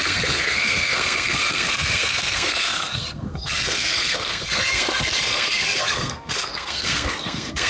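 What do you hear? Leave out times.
Electric motors and gearboxes of a Huina radio-controlled excavator whirring with a wavering whine, in spells that stop briefly a few times as the controls are let go.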